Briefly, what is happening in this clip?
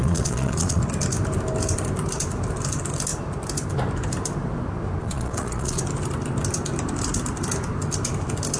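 Continuous typing on a laptop keyboard with Cherry MX Ultra Low Profile tactile mechanical switches, equivalent to MX Brown: a dense, fast clatter of key clicks.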